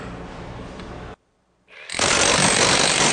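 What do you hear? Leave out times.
Milwaukee 2717 SDS Max rotary hammer hammering its bit into a dyno's anvil.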